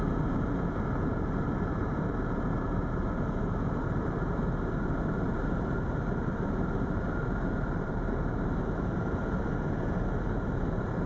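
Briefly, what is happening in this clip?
Eurocopter EC130 EcoStar tour helicopter in flight, heard from inside the cabin: a loud, steady drone of turbine and rotors.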